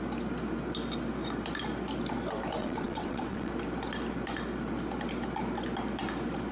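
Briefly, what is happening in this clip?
A utensil stirring a liquid marinade in a Pyrex glass measuring cup, with irregular light clinks against the glass.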